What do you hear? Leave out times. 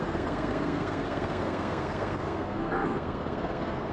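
Motorcycle riding slowly through town traffic: engine running, with steady wind and road noise on a handlebar-mounted camera.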